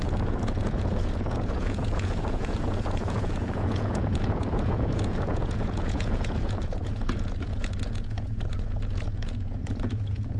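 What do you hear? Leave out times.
Wind buffeting the microphone during a fast descent on a Merida One-Sixty full-suspension enduro mountain bike. The bike and tyres make many short clicks and rattles over rough ground throughout.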